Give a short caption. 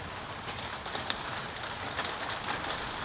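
Steady rain falling, an even hiss dotted with scattered sharp drip ticks.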